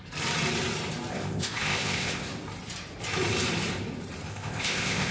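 Loud, steady mechanical clatter of a running engine in a cramped engine room, swelling and dipping every second or so.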